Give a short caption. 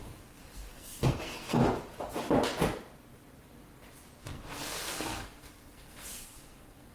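Things being handled and set down on a table: a scatter of knocks and bumps.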